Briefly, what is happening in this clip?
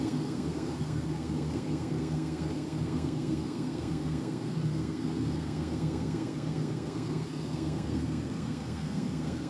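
High-speed BOPP tape slitting machine running at production speed: a steady mechanical hum and whirr from its rollers and rewind shafts as film is slit and wound onto rolls of tape.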